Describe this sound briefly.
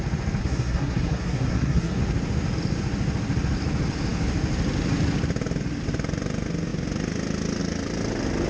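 Go-kart motor running hard through laps of an indoor track, its pitch rising and falling as the kart speeds up and slows for the corners, over a constant low rumble and rattle of the kart.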